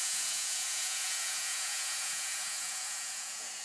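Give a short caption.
Loud, steady hiss of compressed air escaping from an air jack as it lowers a pickup truck's raised rear end.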